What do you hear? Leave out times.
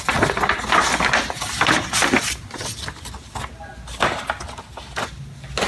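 A large folded paper poster being unfolded and handled: irregular crinkling and rustling of the stiff paper.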